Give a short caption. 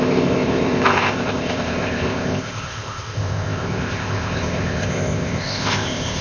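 Cummins ISX diesel engine of an International ProStar truck running loud and steady under load. Its sound drops briefly several times, as when the driver shifts between gears of the 18-speed transmission.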